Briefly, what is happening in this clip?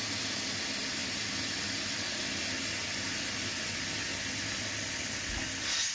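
Engine-driven Airman portable air compressor running, a steady low engine hum under a loud, even rush of compressed air being released.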